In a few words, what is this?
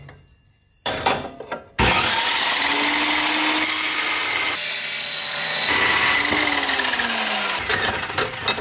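chop saw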